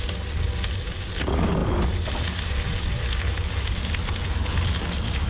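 Wind buffeting a bike-mounted camera's microphone, with the steady crackle of bicycle tyres rolling over a gravel trail.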